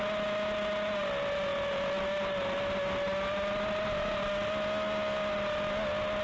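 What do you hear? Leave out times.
5-inch FPV quadcopter's motors and propellers buzzing at a fairly steady throttle. It is one loud, continuous tone that wavers a little in pitch.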